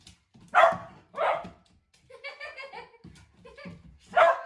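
Large black-and-tan shepherd-type dog barking in short loud bursts, twice about a second in and again near the end, with a fainter drawn-out cry in between.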